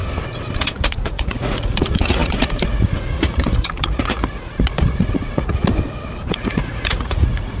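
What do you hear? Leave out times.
Hand tools clicking and clinking against the metal fuel-line fittings of a diesel engine as the lines are unfastened. The sharp metallic ticks come at irregular intervals.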